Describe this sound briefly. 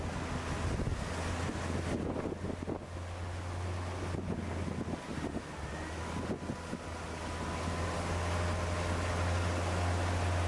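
Strong wind buffeting the microphone over choppy water, with the steady low hum of a motorboat engine underneath.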